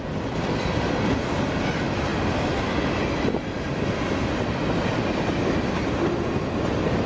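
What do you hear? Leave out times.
Freight train of tank cars and covered hoppers rolling past, a steady rumble and rattle of steel wheels on the rails.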